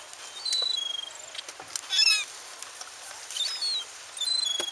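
Gulls calling: a few short high cries about a second in, a louder cluster of cries a little after two seconds, and more cries near the end.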